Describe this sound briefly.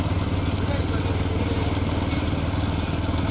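A pack of motorcycles running together at steady speed, their engines making a continuous low drone, with people's voices over it.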